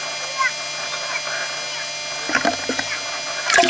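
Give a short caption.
Pool water splashing and sloshing close to the microphone.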